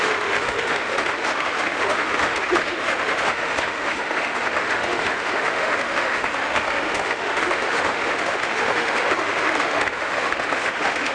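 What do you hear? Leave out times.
Large crowd applauding steadily, the cast on stage and the audience together: a dense, even patter of many hands clapping.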